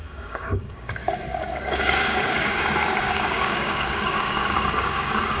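Tap water running steadily into a container, starting about two seconds in after a few faint clicks.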